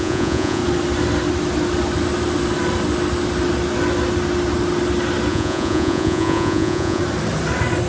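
FMT CNC router line boring closet panels, its spindle and dust-collection suction running: a steady hum over an even rushing air noise, with a few brief higher whines.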